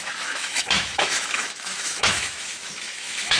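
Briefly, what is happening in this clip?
Axe chopping into a tree trunk.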